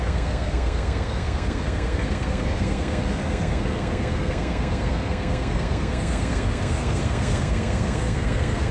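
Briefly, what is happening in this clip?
Scania R tractor unit's diesel engine idling steadily, a low even rumble.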